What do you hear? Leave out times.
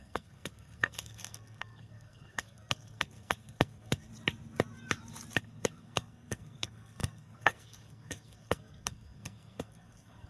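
Stone pestle (ulekan) pounding and crushing peanuts in a stone mortar (cobek) to make rujak seasoning.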